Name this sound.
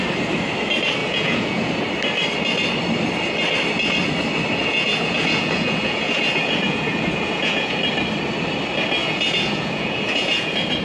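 freight train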